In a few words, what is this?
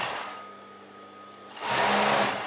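sewing machine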